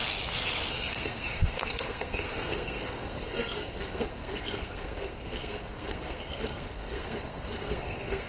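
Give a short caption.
A baitcasting rod and reel being cast.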